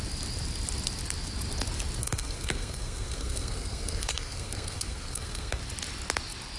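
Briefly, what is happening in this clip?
Wood campfire burning: a steady low rush of flame with frequent sharp crackles and pops from the logs.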